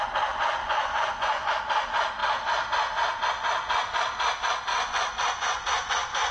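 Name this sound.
model locomotive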